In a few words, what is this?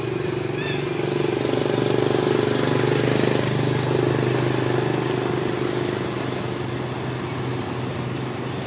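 engine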